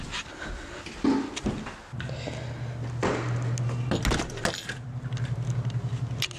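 Handheld walking and handling noise with sharp clicks and knocks as a lever door knob is gripped and turned and the door worked, over a steady low hum that comes in about two seconds in. The sound cuts off suddenly about a second before the end.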